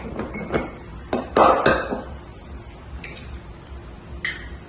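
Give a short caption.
Egg shell tapped and cracked against the rim of a ceramic bowl.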